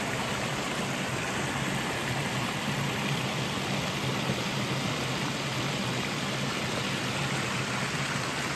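Shallow woodland creek spilling over a low weir, a steady rushing of water.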